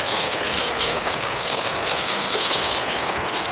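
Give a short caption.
A steady chorus of stridulating insects: a dense, very high-pitched chirring made of rapid pulses.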